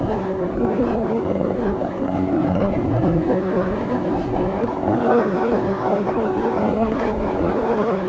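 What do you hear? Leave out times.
Loud, steady rush of wind buffeting the microphone of a glasses-mounted camera on a moving bicycle.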